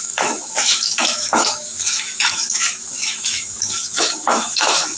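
Wooden spatula stirring and scraping whole spices around a metal kadhai, short irregular scrapes and light knocks about twice a second.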